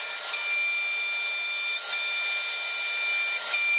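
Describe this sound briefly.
A Holex 6 mm solid-carbide four-flute end mill on a DIY CNC milling machine, cutting C45 steel at 12,000 rpm, giving a loud, steady cutting noise with whining tones.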